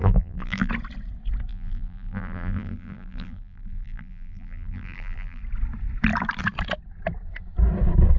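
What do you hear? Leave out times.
Shallow water sloshing and splashing as someone wades and works a scoop net over a crab. Many sharp clicks and knocks are mixed in, with a low rumble underneath.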